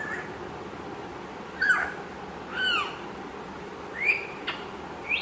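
African grey parrot giving a string of about five short whistled calls, each sliding up and then down in pitch, spaced roughly a second apart.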